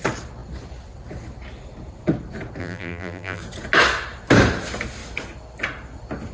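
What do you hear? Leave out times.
Scattered clicks and knocks from parts and tools being handled and fitted.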